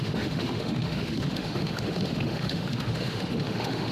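Steady rushing, watery noise with scattered small crackles, like running or pouring water.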